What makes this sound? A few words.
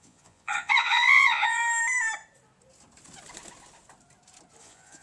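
rooster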